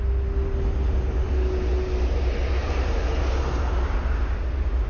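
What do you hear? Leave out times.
Road traffic on a toll road, vehicles passing one after another over a heavy low rumble.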